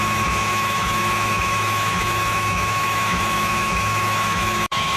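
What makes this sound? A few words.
machine hum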